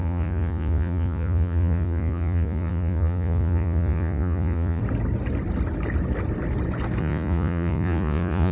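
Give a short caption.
Water rushing and trickling along a kayak hull as it is pushed by an electric trolling motor, with a faint steady low hum.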